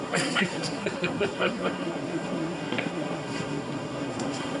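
Steady low hum inside a car cabin, with a few short bursts of a voice in the first two seconds.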